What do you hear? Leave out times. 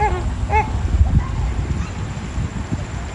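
A flock of flamingos honking.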